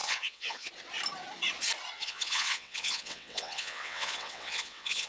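Irregular light metallic clicks and clinks of tools and engine parts being handled on a disassembled diesel engine, the sharpest a little under two seconds in.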